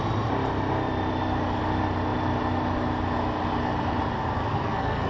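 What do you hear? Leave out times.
ATV engine running as the quad rides along at a steady speed, with a steady whine over the engine note.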